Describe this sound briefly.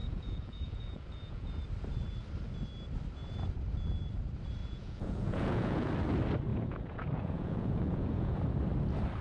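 Airflow buffeting a GoPro's microphone in paraglider flight.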